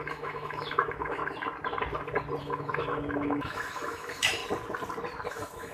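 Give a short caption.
Fish and sour-eggplant soup bubbling at a boil in a large stainless steel stockpot, a run of small irregular pops over a faint steady hum.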